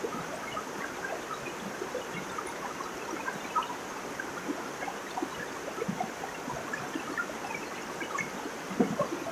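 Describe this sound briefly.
Rocky mountain stream running over boulders and small cascades: a steady, soft rush of water with many small splashes throughout.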